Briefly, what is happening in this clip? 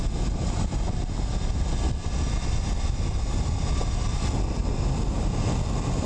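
Zipline trolley running along the steel cable with a thin, steady whine, over heavy wind noise buffeting the microphone at speed.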